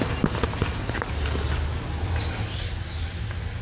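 Movement and handling noise as the camera is carried down to the wheel: a sharp knock about half a second in, a smaller click just after a second, then a low steady rumble.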